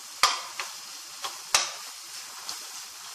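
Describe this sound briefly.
Chopped tomatoes, green peas and herbs sizzling steadily in a non-stick kadai while being sautéed soft.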